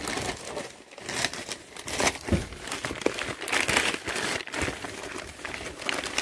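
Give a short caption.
Crumpled packing paper rustling and crinkling in a cardboard box as hands rummage through it, in irregular bursts.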